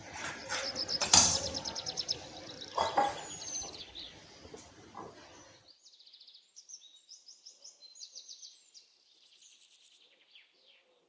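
Birds chirping faintly in short repeated trills, over a light background hiss that drops away about halfway through. A couple of sharp knocks come in the first half.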